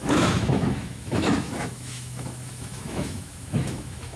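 A fiberglass car body being shifted by hand on its chassis: a few knocks and scrapes, the loudest about half a second in, with a low steady hum joining in the second half.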